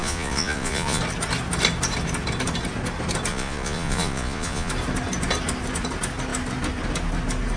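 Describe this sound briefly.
Air suspension of a Toyota Corolla Grande being worked.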